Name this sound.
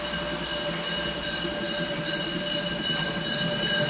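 steam locomotive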